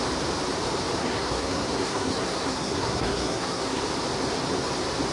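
Steady, even rushing noise, with a single short knock about three seconds in.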